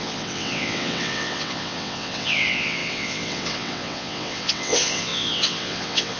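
Two faint high-pitched animal calls, each sliding down and then holding a steady note, over quiet outdoor background, with a few light clicks near the end.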